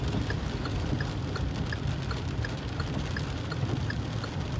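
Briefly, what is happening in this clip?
Steady road and engine noise inside a moving car.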